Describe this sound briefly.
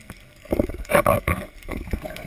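Underwater noise through a camera's waterproof housing as a spearfisher dives toward the bottom.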